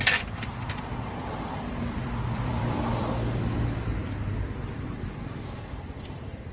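A motor vehicle passing by: engine and road noise with a low hum swell to a peak midway and fade away. A sharp click about half a second in.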